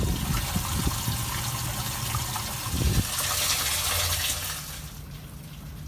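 Water jetting and splashing into a bass boat's livewell from its fill spray head, a steady gush that eases off about four and a half seconds in.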